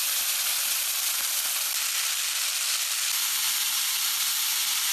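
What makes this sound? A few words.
frying food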